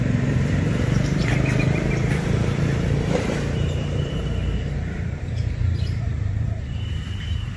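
Birds chirping briefly a few times over a steady low rumble.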